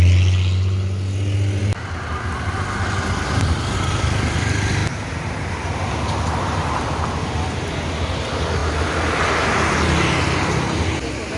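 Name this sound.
bus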